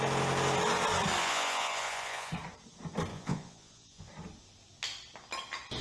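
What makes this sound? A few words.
power tool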